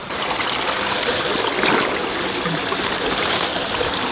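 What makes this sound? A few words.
water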